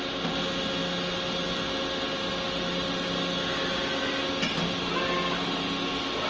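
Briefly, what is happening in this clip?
Okuma five-axis machining center running a spot-drilling cycle.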